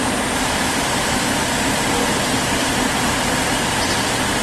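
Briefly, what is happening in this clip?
Virgin Voyager diesel multiple unit's underfloor diesel engines running steadily, an even drone with no change in level.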